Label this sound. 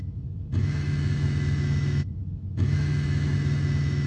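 phone vibration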